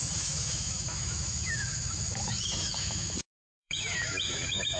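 Outdoor forest ambience: a steady high hiss with a few short gliding calls. The sound drops out for half a second about three and a half seconds in, then comes back with a quick run of high, repeated chirps, about three a second.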